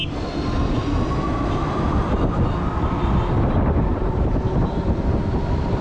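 Wind rushing over the microphone and road rumble from a moving electric bike, with a steady electric-motor whine that drifts slightly up and down in pitch. Two short high beeps sound, one just after the start and one near the end.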